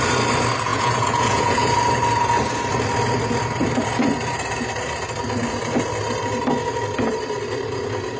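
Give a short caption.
Benchtop table saw running and cutting through cedar, a steady motor whine over the rasp of the blade.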